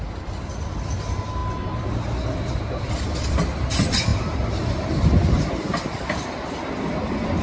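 Alstom Citadis 305 light rail tram passing, its running rumble building and then easing, with a few sharp wheel clicks over the track about three and a half seconds in.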